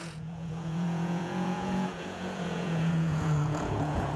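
Rally car engine running hard through a corner, its note held steady, dipping briefly about one and a half seconds in, then rising again, with a rougher noise near the end.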